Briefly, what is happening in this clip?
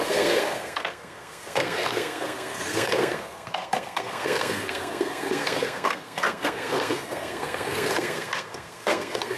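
Skateboard wheels rolling back and forth across a halfpipe.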